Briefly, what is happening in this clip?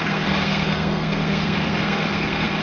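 Ford F-250 Super Duty's Power Stroke V8 turbodiesel idling with a steady hum.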